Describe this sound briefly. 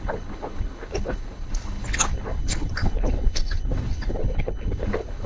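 Close-miked eating sounds of soft chocolate mousse cake being chewed.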